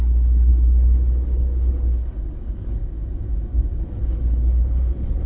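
A car driving along a road: a steady, low rumble of engine and road noise.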